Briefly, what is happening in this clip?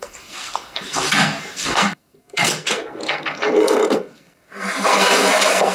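A metal baking tray is handled and slid into a Balmuda countertop oven.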